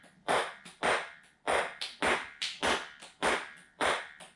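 A small ping-pong-type ball dribbled by hand on a wooden floor: a sharp clack with each bounce, about eight in quick regular succession, with fainter taps in between.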